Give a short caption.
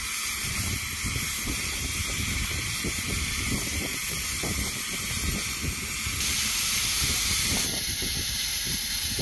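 Double Fairlie steam locomotive Merddin Emrys hissing steadily as steam escapes low at the front by its cylinders.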